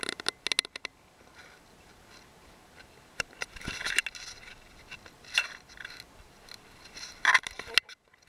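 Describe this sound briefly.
Handling noise from a camera being fumbled: rubbing and scraping over the microphone with sharp knocks, in irregular bursts with quieter stretches between.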